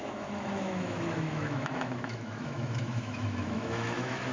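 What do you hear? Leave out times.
Engines of wrecked demolition-derby cars revving up and falling back again and again as they push and ram each other, with occasional knocks of metal on metal.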